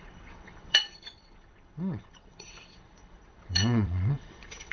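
Metal fork clinking against a bowl as a man picks up a bite, with two short hums from him, the second longer and the loudest sound, about four seconds in.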